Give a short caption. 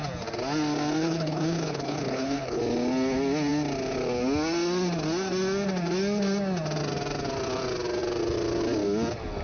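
Dirt bike engine ridden hard.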